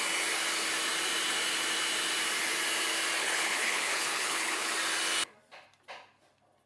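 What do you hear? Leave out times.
Hand-held hair dryer with a comb nozzle blowing onto a damp washing machine control board, a steady rush of air with a faint motor whine.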